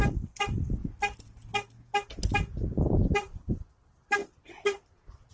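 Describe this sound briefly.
A 2015 Chevrolet Cruze's horn giving short chirps over and over, in quick runs with brief pauses, from its car alarm button being pressed again and again.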